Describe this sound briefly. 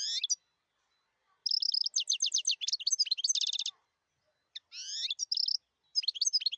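European goldfinch singing.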